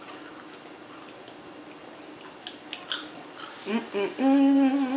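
A few crisp crunches of someone biting and chewing crispy fried food, then, about four seconds in, a long steady hummed "mmm" of enjoyment that is the loudest sound.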